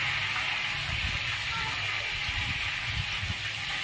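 Potato slices deep-frying in hot oil in a small pan, a steady loud sizzle.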